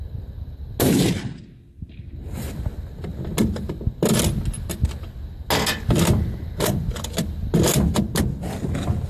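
A single loud rifle shot from a Mosin-Nagant (7.62×54mmR) about half a second in, with a short echoing tail. It is followed by a long run of irregular clicks and knocks.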